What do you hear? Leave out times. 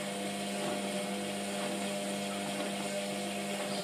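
Hotpoint Aquarius WMF720 washing machine's motor humming steadily as it turns the drum during the wash.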